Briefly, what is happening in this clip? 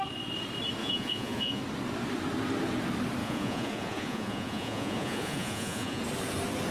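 A column of motorcycles riding slowly past, many engines running together, with horns honking.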